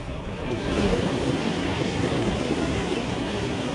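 Ocean surf surging and washing against a rock ledge: a steady rush of whitewater that builds about a second in.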